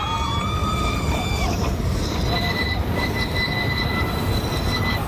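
Shrill metal-on-metal squeal of an amusement ride's steel wheels running along its track, held on several steady pitches. About two seconds in it shifts to a higher squeal, then breaks off shortly before the end. A steady running rumble lies underneath.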